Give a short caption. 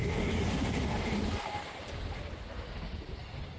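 Electric passenger train passing along the platform.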